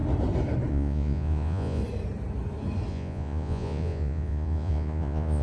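Double-stack intermodal freight train rolling past at speed: a loud, steady rumble and clatter of the container well cars' steel wheels on the rails.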